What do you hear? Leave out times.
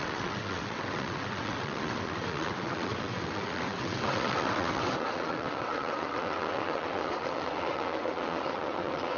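Freight train of tank cars running past on the rails, a steady loud rush of wheels on track.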